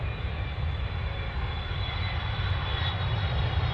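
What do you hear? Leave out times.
Jet airliner in flight.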